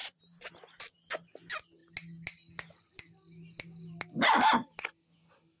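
A dog gives one short, loud bark about four and a half seconds in, among a string of sharp, irregular clicks.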